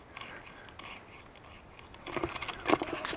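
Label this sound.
gate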